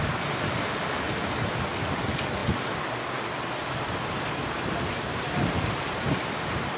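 Heavy rain pouring steadily onto a flooded street, a dense even hiss, with a couple of brief low thumps.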